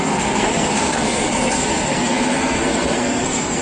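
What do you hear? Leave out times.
Passenger train's coaches running through the station at speed without stopping: a steady rumble and rattle of wheels on the rails that slowly gets quieter.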